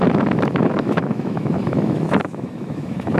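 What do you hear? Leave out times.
Wind buffeting the microphone on a fast-moving electric bike.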